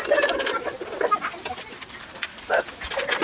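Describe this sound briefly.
Ratchet wrench clicking in rapid runs as the bolts of a trunk lid's key lock and latch are backed off. Tools scrape and tap on the sheet-metal lid between runs.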